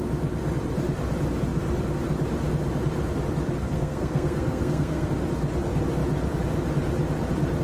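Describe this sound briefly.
Steady low engine drone of a large container ship under way, a constant hum with no rise or fall.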